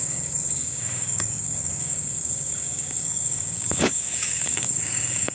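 Steady, even high-pitched drone of insects. A sharp double knock about four seconds in and a single sharp click about a second and a half later stand out above it.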